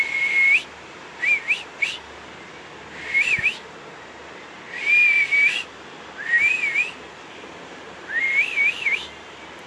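A person whistling to the baby: a held note, then about five short warbling phrases that slide up and down, with pauses between them.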